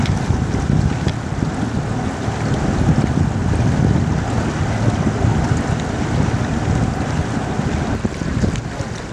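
Outboard-powered boats running at speed on a river: steady engine noise with water rushing past the hull and wind buffeting the microphone.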